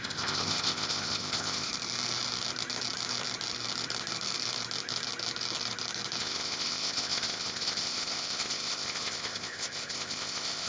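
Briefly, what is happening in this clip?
Flux-core wire-feed welder arc crackling steadily as a bead is run on a steel exhaust pipe.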